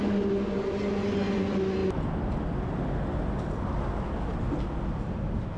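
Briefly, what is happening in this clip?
Electric passenger train pulling into the platform, a steady hum from its electric drive over a low rumble.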